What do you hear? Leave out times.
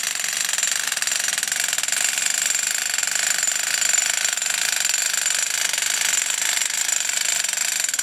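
Double jackhammers mounted in a crane-hung frame driving a steel fence post into the ground.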